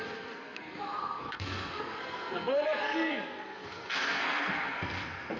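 Basketball thuds and knocks on a sports-hall floor and backboard during a free throw, with voices calling out in the hall. A sharp knock comes about one and a half seconds in.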